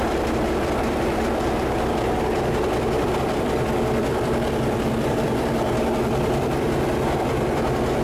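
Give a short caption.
1977 Caterpillar D8K crawler dozer's six-cylinder diesel engine running steadily, a heavy, even drone.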